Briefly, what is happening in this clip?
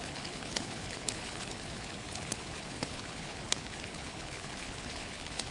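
Steady rain pattering on a window, with sharp, irregular pops and crackles of a wood fire scattered through it.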